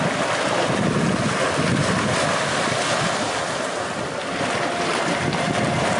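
Small sea waves washing and lapping against a rocky shoreline, swelling and easing, with wind on the microphone.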